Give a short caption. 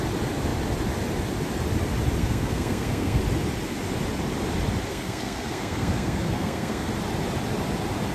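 River water rushing, a steady, deep rush with no break.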